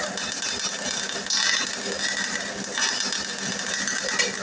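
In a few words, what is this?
welding arc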